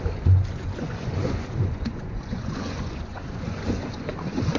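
Wind buffeting the microphone over the rush and splash of water as a kayak is paddled along with a double-bladed paddle.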